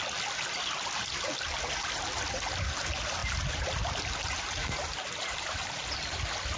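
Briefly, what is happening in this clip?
Shallow river water trickling faintly over a rocky bed in a steady, even hiss.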